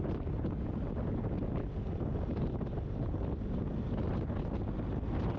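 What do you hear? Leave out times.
Steady wind buffeting the microphone of a camera on a moving motorcycle, a low rushing rumble.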